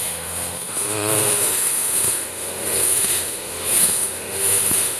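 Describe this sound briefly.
Backpack brush cutter's small engine running under load as it cuts thick grass.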